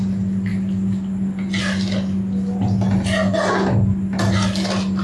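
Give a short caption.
Slotted steel spoon clinking and scraping against a metal kadhai while sugar is stirred into milk.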